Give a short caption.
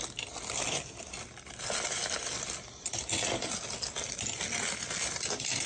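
A plastic bag rustling as it is handled, with loose LEGO bricks clicking against one another inside it in irregular little knocks.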